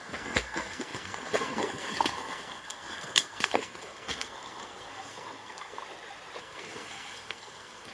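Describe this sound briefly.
A dog splashing in shallow water and scrambling out onto the bank, over a steady rush of water, with a scattering of sharp knocks and snaps.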